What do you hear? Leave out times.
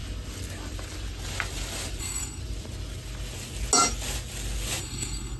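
Metal fork spreading cottage cheese over a stack of pancakes, soft scraping.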